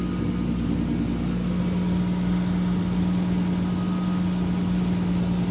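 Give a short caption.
Turbocharged Toyota 2JZ inline-six on a straight-pipe exhaust idling steadily at about 1200 RPM under a standalone ECU's idle control.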